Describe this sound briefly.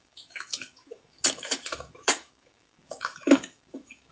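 Close-miked mouth sounds of a person chewing and biting frog meat eaten by hand: irregular wet clicks and smacks.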